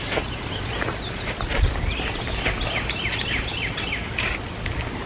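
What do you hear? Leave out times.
A man straining to lift a heavy log of about 200 pounds: short strained grunts, with a few sharp knocks and scrapes against the bark.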